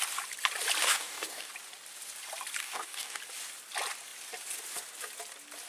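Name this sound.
water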